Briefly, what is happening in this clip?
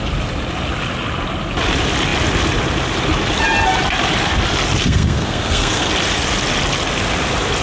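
Marinated chicken pieces sizzling as they deep-fry in hot oil in an iron karahi over a wood fire.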